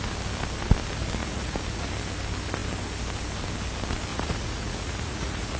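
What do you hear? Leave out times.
Surface noise of a 1947 film soundtrack: a steady hiss over a low hum.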